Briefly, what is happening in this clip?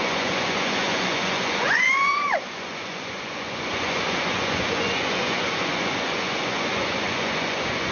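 Heavy rain pouring down on an open patio, a steady, loud rushing hiss.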